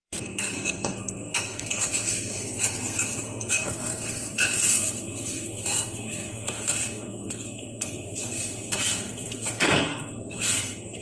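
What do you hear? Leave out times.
A metal spatula scraping and clacking on a large flat metal griddle as pieces of mutabak bread are turned and shifted, in scattered strokes.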